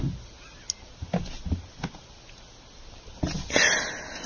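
Cat paws thumping and batting at a mirror and carpet: a string of soft knocks and scuffles, with a louder scuffling noise for about half a second near the end.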